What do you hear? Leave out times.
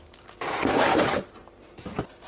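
Unboxing a flat-pack side table: cardboard box cut open with scissors.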